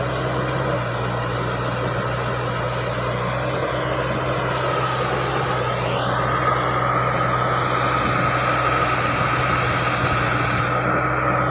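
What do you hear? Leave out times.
Caterpillar crawler excavator's diesel engine and hydraulics running while it digs.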